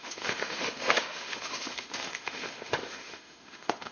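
Clear plastic bag crinkling as it is handled, a quick run of crackles that thins out after about three seconds, with one sharper tick near the end.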